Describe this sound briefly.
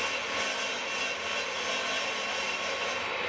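Makita LC1230 cold-cut metal chop saw running and slicing through a half-inch by inch-and-a-half bar of mild steel: a steady high whine over a rasping cut.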